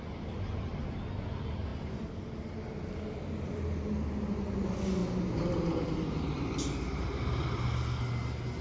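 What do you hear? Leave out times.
City buses and street traffic running and passing.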